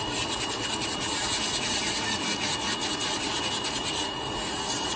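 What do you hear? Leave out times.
Podiatry rotary nail drill with a conical burr grinding down a thickened fungal toenail.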